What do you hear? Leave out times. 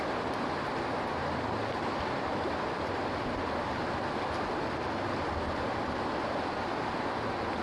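Steady rush of stream water flowing over rocks.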